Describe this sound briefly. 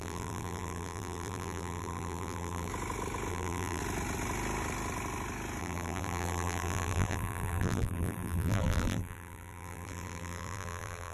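Craftsman push mower's single-cylinder engine running steadily with no oil in its crankcase.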